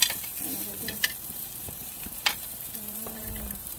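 Green mussels on the half shell sizzling on a barbecue grill, a steady hiss. Metal tongs click sharply against the grates and shells three times.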